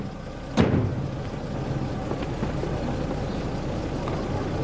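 Steady running of a car engine heard from inside the car, with two sharp bangs less than a second apart near the start.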